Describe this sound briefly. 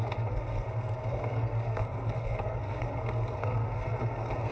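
Steady low rumble of wind and road vibration picked up by a handlebar-mounted GoPro on a moving bicycle.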